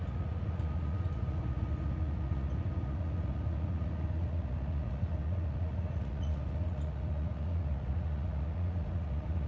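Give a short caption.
Wright Solar single-deck bus on a Scania chassis running steadily at cruising speed, heard from inside the passenger saloon: a constant deep drone of the diesel engine and drivetrain with a faint whine over road and tyre noise.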